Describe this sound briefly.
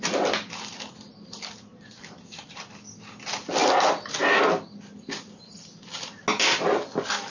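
A sheet of non-stick baking paper (parchment) being folded, handled and pressed into a wooden soap mould: irregular rustling and crinkling with sharp crackles, louder in a few stretches as the sheet is lifted and pushed into the box.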